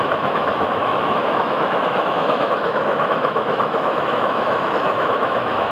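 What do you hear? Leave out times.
Florida East Coast Railway freight train's cars rolling past close by at speed, with a steady, loud sound of steel wheels on rail.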